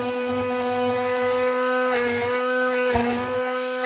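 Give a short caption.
Hand (stick) blender's motor running with a steady whine as it purées fresh strawberries in a glass jug.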